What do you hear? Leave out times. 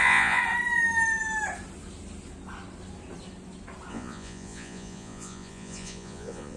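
A rooster crowing.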